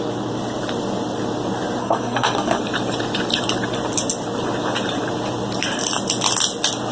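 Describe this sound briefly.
Close-up eating sounds: king crab leg shells cracking and crunching as a plastic fork pries out the meat, with chewing and scattered sharp clicks.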